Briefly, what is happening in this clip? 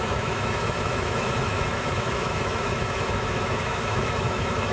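Pink noise test signal played steadily through a Volvo's 19-speaker factory sound system in its driver-optimised setting, heard inside the car's cabin as a constant, even hiss and rumble. It is being measured to show the cabin's frequency response, which still has a few bumps and dips.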